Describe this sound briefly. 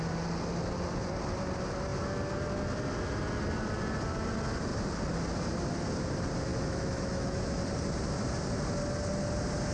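Onboard sound of a Spec Racer Ford Gen 3 at speed: heavy wind rush over the microphone with the four-cylinder engine note underneath.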